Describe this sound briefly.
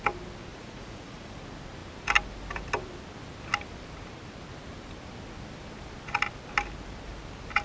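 A sparrow pecking seed off the hard rim of a bird bath: short, sharp ticks at irregular intervals, sometimes two or three in quick succession, over a faint steady hiss.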